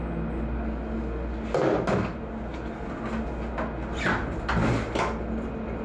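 Steady low hum of a ship's machinery, with several knocks and bumps as someone climbs the wooden storeroom shelving: a cluster about one and a half seconds in, more between about four and five seconds in, and a small one near the end.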